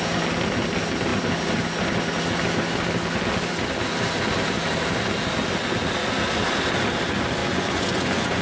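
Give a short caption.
Honda Gold Wing 1800's flat-six engine running at road speed, with steady wind noise on the microphone.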